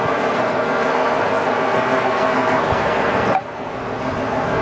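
Steady mechanical hum of locomotives standing beside each other, with several held tones. About three and a half seconds in, a sharp click, after which the sound drops and turns duller.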